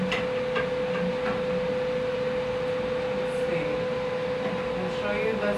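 A Zemits body contouring machine humming steadily at one pitch while powered on. A few light clicks come in the first second or so.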